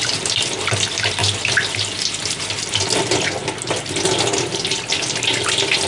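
A tap running, a thin stream of water splashing into a stainless steel sink.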